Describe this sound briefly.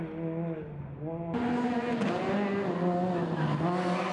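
Peugeot 208 rally car's engine at high revs, its pitch climbing and dropping again and again as the car accelerates, shifts and brakes through corners, with tyres squealing at times. The sound jumps abruptly several times where separate passes are cut together.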